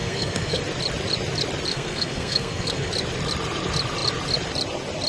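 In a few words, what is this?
cricket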